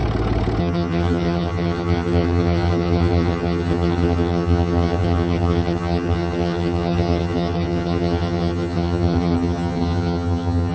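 Kubota M1-55 tractor's three-cylinder diesel engine idling steadily, heard up close beside the engine block.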